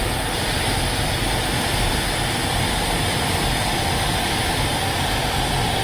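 Steady rushing noise of an L-39 Albatros jet trainer in flight, heard from inside the cockpit, with a faint steady hum under it.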